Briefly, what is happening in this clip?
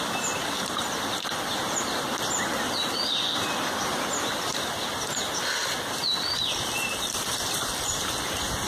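Small birds chirping and calling again and again, many short high chirps scattered throughout.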